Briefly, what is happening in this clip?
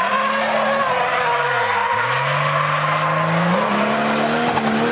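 Drift cars sliding through corners.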